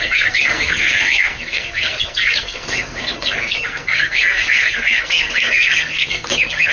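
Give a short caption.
A crowd of goslings peeping without pause, many short high calls overlapping.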